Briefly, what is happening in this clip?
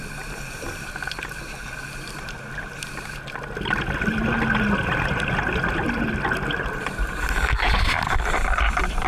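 Scuba diver's breathing through a regulator heard underwater.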